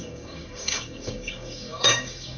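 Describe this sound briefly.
Spoon and fork clinking and scraping on a plate during eating: a few faint, scattered clinks.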